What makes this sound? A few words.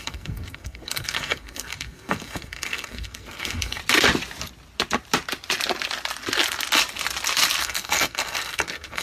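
plastic wrapping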